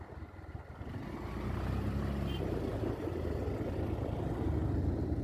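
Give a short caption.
Motorcycle engine running steadily while riding a dirt road, heard from the bike itself with road and wind rush.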